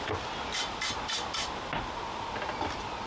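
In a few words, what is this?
trowel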